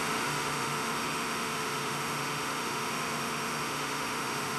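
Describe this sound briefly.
VW T4 2.5 TDI five-cylinder diesel engine held at a steady 3500 rpm during a fuel-pump transfer-pressure test.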